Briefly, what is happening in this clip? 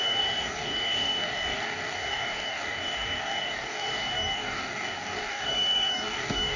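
AGARO CV1079 handheld 12-volt car vacuum cleaner running steadily with a high motor whine, vacuuming sand and dirt off a rubber car floor mat.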